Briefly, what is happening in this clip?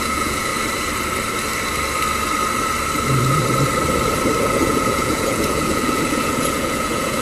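Scuba diver breathing through a regulator underwater.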